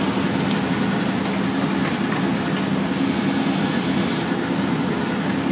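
Steady hum and rushing air of a biosafety cabinet's blower running, level and unbroken.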